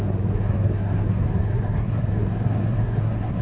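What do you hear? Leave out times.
Yamaha V-Star 1300 Deluxe's V-twin engine running steadily at cruising speed, heard from on the bike.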